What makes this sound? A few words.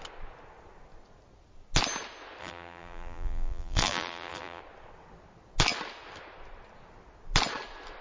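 revolver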